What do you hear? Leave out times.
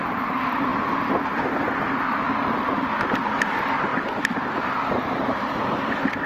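Steady rushing noise of a bicycle ride alongside road traffic, with cars passing and air rushing over the microphone, and a few sharp clicks from the bike.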